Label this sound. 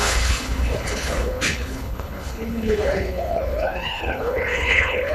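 cat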